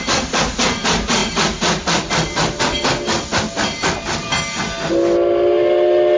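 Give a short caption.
Steam locomotive working hard.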